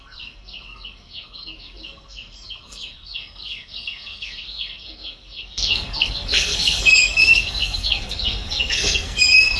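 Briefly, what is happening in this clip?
Small birds chirping continuously in quick repeated notes.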